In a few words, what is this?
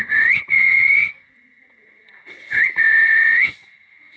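whistle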